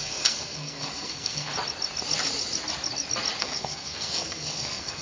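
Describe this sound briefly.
Crickets chirping: a steady, fast, pulsing high trill, with a few brief scuffs of footsteps on a dirt floor.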